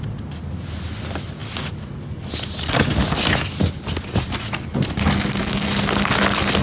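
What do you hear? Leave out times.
Sheets of drawing paper rustling and crinkling as they are handled and swapped, in several bouts with sharp crackles.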